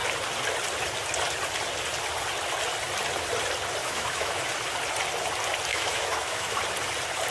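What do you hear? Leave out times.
Steady sound of running water like a babbling stream.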